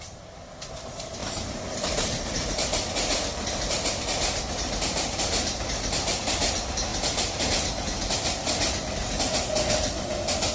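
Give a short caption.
Passenger train coaches rolling past at close range over a steel girder bridge, wheels clattering over the rail joints in a quick stream of clicks.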